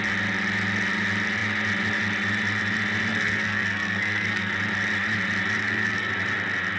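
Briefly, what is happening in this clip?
Electric motors and spinning propellers of a multirotor drone in flight, heard from the camera mounted on the drone: a loud, steady buzzing whine made of several held tones.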